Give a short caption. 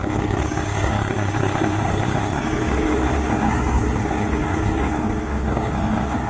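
Massey Ferguson tractor's diesel engine running as it drives over heaps of paddy straw to thresh the rice.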